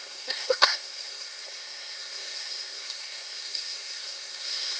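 Slices of meat sizzling in a frying pan over campfire embers, a steady hiss that swells slightly near the end. A few sharp sounds come close together less than a second in.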